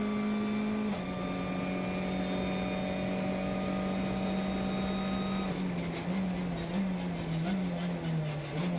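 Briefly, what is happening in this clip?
In-car sound of a Hyundai i30 N TCR race car's turbocharged 2.0-litre four-cylinder, pulling hard and climbing in pitch through the upper gears with a few gear changes.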